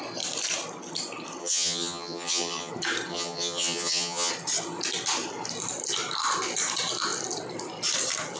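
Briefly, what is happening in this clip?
Close-miked eating sounds of two people chewing roast meat with their hands: wet chewing and lip smacks with many irregular mouth clicks.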